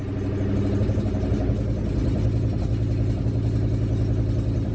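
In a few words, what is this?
car engine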